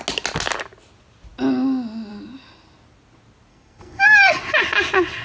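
A quick run of sharp taps and knocks, a hand and pencil striking an open textbook, then wordless vocal sounds: one falling call, and later a set of high, wavering calls ending in a longer falling one.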